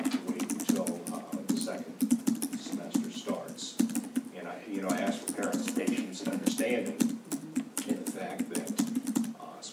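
Computer keyboard typing: rapid, irregular key clicks that run under a voice talking throughout.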